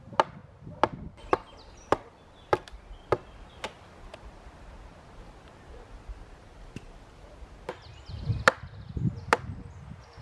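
Hatchet chopping into a log: a steady run of about seven sharp strikes roughly every half second, a pause, then two harder strikes near the end.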